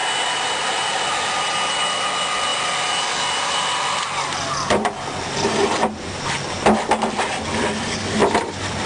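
Electric heat gun's blower running steadily as it softens a PVC pipe, cutting off about four seconds in. Then a run of knocks and clatters as the softened plastic and tools are handled on a wooden table.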